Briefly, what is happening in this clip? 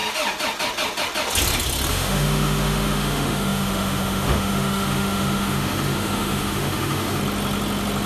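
A 1990 Toyota pickup's engine is cranked by the starter.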